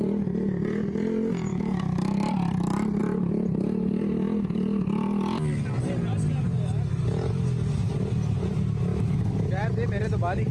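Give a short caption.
Small motorcycle engine held at high revs with a steady drone while the bike is ridden in tight circles.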